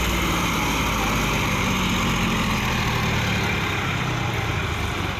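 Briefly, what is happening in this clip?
Swaraj tractor diesel engines running hard under load, pulling against each other in a tractor tug-of-war. The sound is loud and steady, with the engine pitch wavering slightly.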